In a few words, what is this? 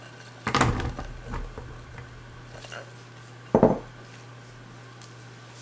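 baking pan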